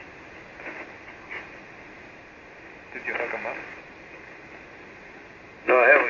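Icom IC-706MKIIG transceiver receiving a 75-metre single-sideband channel between overs: steady band-noise hiss, with a few brief, faint words from a weak station about three seconds in.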